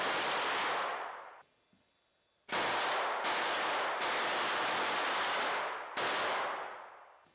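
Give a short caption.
Gas-fired, 12-volt DC powered .50-calibre machine gun prop firing long bursts.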